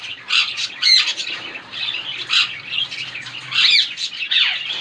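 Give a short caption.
Alexandrine parakeet calling: many short, loud calls in quick succession, some dropping in pitch.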